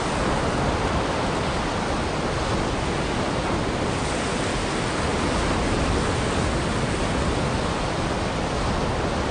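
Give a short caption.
Surf breaking on a shore: a steady rushing noise that swells and eases slowly.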